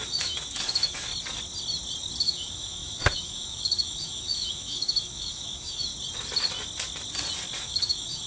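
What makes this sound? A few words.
cricket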